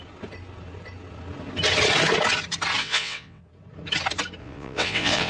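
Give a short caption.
A car tyre slowly rolling over and crushing small objects such as a toy truck and plastic items, with several separate bursts of cracking, crunching and breaking.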